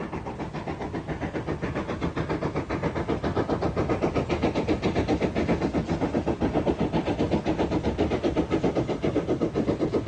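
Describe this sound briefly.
Great Western 0-6-0 pannier tank steam locomotive working a passenger train.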